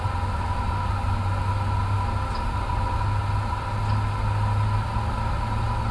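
Steady hum inside an Airbus A350 cockpit, with a constant mid-pitched tone, as an engine runs up after light-up during the automatic engine start.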